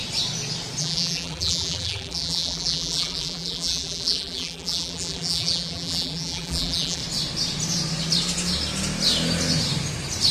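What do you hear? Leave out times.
Small birds chirping.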